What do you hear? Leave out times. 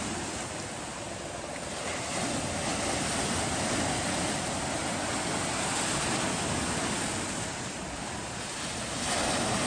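Sea surf breaking and washing over rocks, a continuous rush of white water that swells and eases with the waves.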